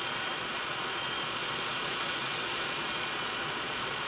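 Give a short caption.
Steady rush of jet engine and airflow noise inside the cockpit of a MiG-29 in flight, from its twin RD-33 turbofans.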